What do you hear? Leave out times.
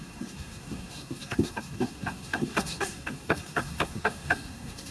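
Wooden pencil writing a word by hand on paper.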